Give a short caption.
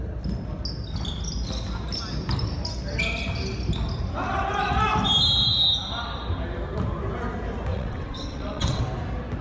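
A basketball bouncing and being dribbled on a hardwood gym floor, with voices and shouts echoing in the gymnasium. A few short high squeaks come through.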